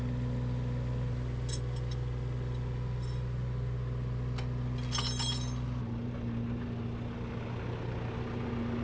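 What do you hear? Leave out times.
Engine of rock-clearing machinery running steadily, its note stepping up and down a few times with changing load.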